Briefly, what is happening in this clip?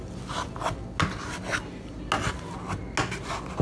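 A white plastic spoon mashing boiled potatoes in a metal pot.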